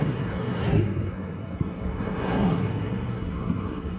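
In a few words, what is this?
race car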